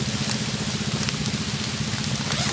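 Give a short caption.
Rain pattering steadily, with many small drop taps, over a low steady hum.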